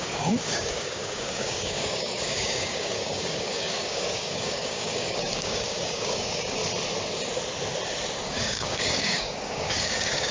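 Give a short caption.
Rushing water in a fast-flowing irrigation wasteway: a steady, even rush, with scattered short clicks and rustles over it.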